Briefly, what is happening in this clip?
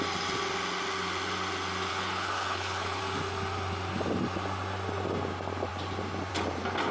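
JCB Robot 170 skid steer loader's diesel engine running steadily as the machine drives and turns.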